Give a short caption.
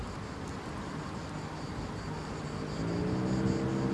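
Outdoor street and light-rail noise at a tram stop, growing steadily louder as a tram approaches.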